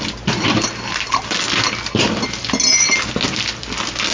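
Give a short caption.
Hands kneading and squishing pink floam slime, foam beads in clear glitter slime, making an irregular run of crackles, pops and sticky squelches. The slime has just had activator added and is still stringy as it is worked.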